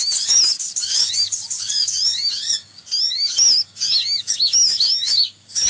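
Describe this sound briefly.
Sunbird lure recording: kolibri ninja (konin) and sogon sunbirds calling in an excited, rapid stream of high, quick arched chirps, with only brief breaks.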